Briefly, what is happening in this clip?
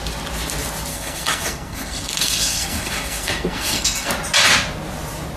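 Small hand tools and phone parts being handled on a repair bench.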